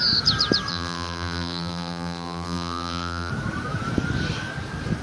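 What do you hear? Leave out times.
An emergency vehicle siren wailing.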